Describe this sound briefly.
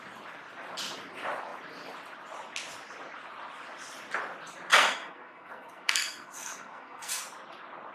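Classroom room noise: a faint steady murmur with scattered short rustles and knocks, about nine in all.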